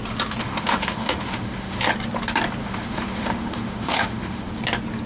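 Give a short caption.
Dogs chewing and crunching food from a stainless steel bowl: irregular crunches and clicks, some sharper than others, over a steady low hum.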